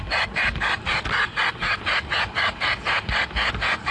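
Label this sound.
model train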